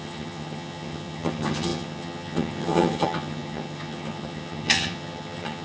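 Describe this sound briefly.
A metal spoon scraping and clinking against a plate and a stainless steel pot as pieces of cooked rabbit are pushed off the plate into frying vegetables.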